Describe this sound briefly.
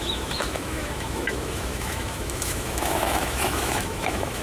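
Dry, fibrous palm-trunk material being torn apart and crumbled by hand: irregular rustling and crackling with sharp snaps.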